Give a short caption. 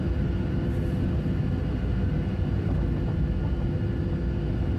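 Steady cabin noise inside a Boeing 737 airliner taxiing before take-off: a low rumble from the engines at idle with faint steady whine tones above it.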